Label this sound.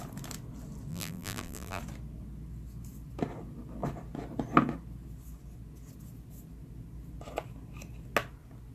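plastic wrapping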